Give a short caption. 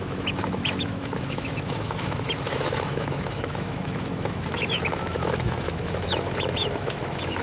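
A brood of ducklings peeping, with many short high peeps scattered throughout, over a low steady background hum.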